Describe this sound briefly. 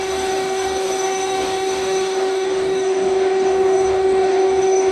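Indramat servo drive and power supply under test, spinning a bench servo motor.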